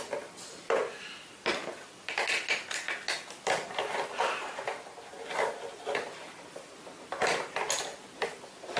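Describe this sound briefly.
A Goffin's cockatoo working at a puzzle box with a wooden stick and its beak: irregular clicks, taps and scrapes against the box's wire mesh, wood and acrylic.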